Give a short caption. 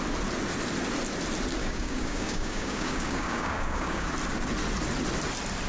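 Rain with rumbling thunder.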